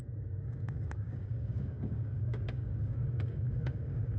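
A car driving slowly on a rough gravel-strewn road, heard from inside the cabin: a steady low rumble of engine and tyres, with scattered sharp clicks throughout.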